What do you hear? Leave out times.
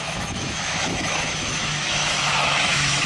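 Dornier C-146A Wolfhound twin turboprop on landing approach, its engines and propellers growing louder as it nears.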